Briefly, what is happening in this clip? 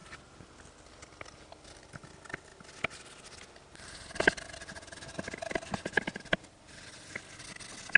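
A gloved hand with a rag wiping finish onto a wooden board, making quiet, uneven rubbing and scraping. A few sharp clicks and a light knock come now and then.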